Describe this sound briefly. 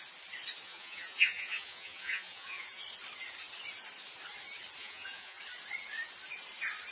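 Steady high-pitched chorus of insects, with short bird chirps and calls scattered throughout.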